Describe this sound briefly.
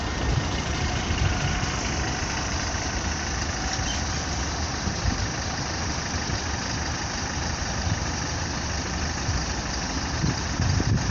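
Level crossing alarm tones sounding.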